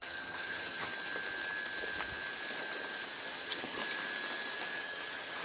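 Rainforest insect chorus: several steady high-pitched trills on different pitches layered together. The highest trill and a lower one drop out about three and a half seconds in, and the chorus gets quieter.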